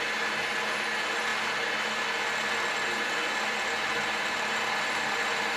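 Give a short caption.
TOS FN20 milling machine's spindle running with an end mill dry-cutting aluminium plate under CNC control: a steady machining whine with several high steady tones.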